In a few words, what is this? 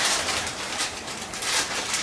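plastic bag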